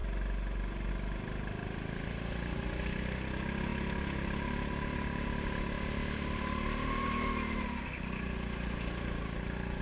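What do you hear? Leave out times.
Go-kart engine running hard, its pitch rising and falling repeatedly as the throttle opens and closes, over a heavy low rumble heard from on board the kart.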